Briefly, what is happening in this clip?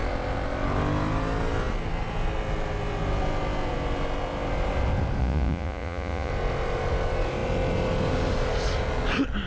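Yamaha MT-07's 689 cc parallel-twin engine running steadily while the motorcycle cruises, heard over heavy wind rumble on the microphone.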